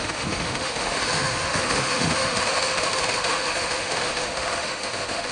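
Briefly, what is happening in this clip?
BharatBenz 2823C tipper truck's diesel engine running at low speed as the truck manoeuvres slowly on full lock.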